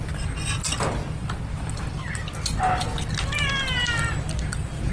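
Metal spoons and forks clinking on ceramic plates during a meal. One short animal call, falling slightly in pitch, comes about three and a half seconds in.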